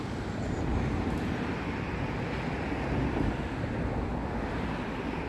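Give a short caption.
Fire truck's diesel engine running.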